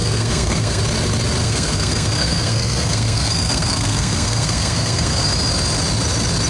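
Steady rush of air and a low engine drone heard inside a glider cockpit on the climb under tow, with a thin high whistle held throughout.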